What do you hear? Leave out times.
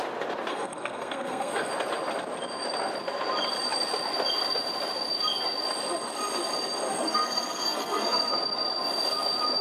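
Kurobe Gorge Railway narrow-gauge trolley train running, its wheels clicking over rail joints.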